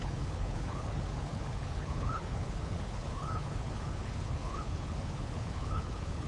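A short, rising chirp-like call repeated about once a second, over a steady low rumble.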